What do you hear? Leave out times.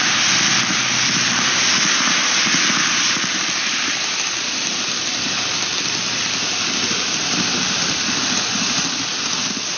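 TOMIX N-gauge model electric trains running on curved cant track: a steady hissing running noise of small motors, gears and metal wheels on the rails.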